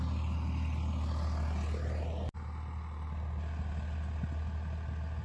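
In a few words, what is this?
tractor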